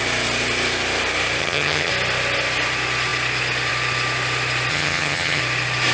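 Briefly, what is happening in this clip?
Swingblade sawmill's petrol engine running steadily while its circular blade saws along the timber, with a steady high-pitched tone over the engine.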